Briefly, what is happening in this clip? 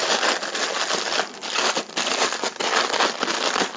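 Thin clear plastic bag crinkling and crackling as it is handled and pulled open by hand, a continuous run of irregular crackles.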